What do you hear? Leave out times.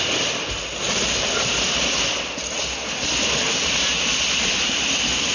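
Thousands of wooden Kapla planks toppling and pouring down in a loud, continuous clatter as a large plank structure collapses, starting abruptly and running on with small swells.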